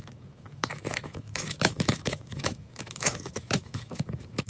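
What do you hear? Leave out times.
1993-94 SkyBox Premium basketball trading cards being slid one behind another by hand, the glossy card stock making a faint, irregular run of soft scrapes and flicks; the old cards tend to stick together.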